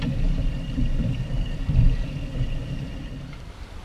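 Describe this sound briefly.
Wind buffeting the microphone on an open boat, with water slapping and scattered sharp clicks and knocks.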